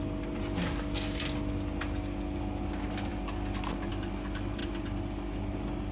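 A steady mechanical hum, with a few light clicks and taps over it, clustered about half a second in.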